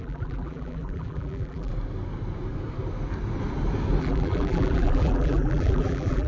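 City bus driving past close by, its engine and tyre noise swelling from about two and a half seconds in, loudest about four and a half seconds in and easing off near the end, over steady street noise.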